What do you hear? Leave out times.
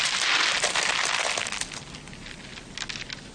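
Plastic wrapping crinkling and dry Cap'n Crunch cereal crunching as a sandwich is put together by hand.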